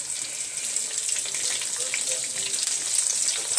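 Chicken nuggets deep-frying in hot oil in a steel mesh basket: a steady sizzle with fast, fine crackling pops. One sharper click sounds near the end.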